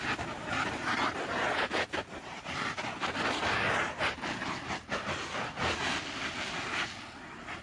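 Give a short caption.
A jet of water spraying onto and splashing off an inflatable plastic kiddie pool, a loud hissing spray that rises and falls as the stream moves over the pool.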